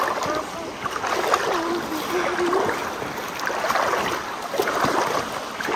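Shallow stream flowing, with water splashing in irregular surges as a person wades across it on foot.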